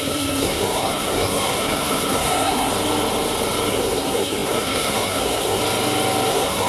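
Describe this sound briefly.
Stationary disc sander running steadily: a motor hum with the hiss of a small piece of ash wood being pressed against the spinning abrasive disc.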